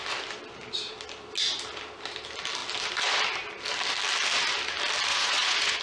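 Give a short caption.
Plastic poly mailer being slit with a small knife and torn open, crinkling and rustling in bursts.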